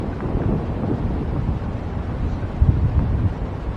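Wind buffeting the camera microphone as a low rumble, with a stronger gust about three seconds in.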